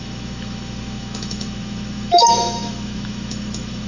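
A few faint mouse clicks, and a little past two seconds in a short two-note computer chime as the VoxCommando voice-control program restarts.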